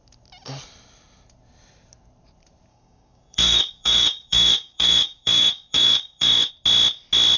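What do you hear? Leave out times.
Wheelock MT multitone fire alarm horn sounding the march-time code.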